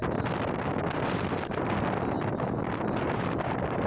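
Loud, steady wind buffeting the microphone.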